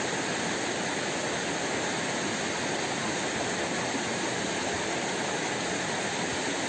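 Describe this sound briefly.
Mumlava waterfall rushing steadily as the river pours over broad rock slabs.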